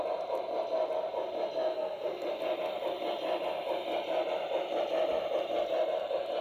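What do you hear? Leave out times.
Broadway Limited Paragon2 HO scale Pennsylvania Railroad 2-10-0 Decapod model running steadily. Its onboard sound system plays a fast, continuous steam-locomotive chuff and rattle through a small speaker.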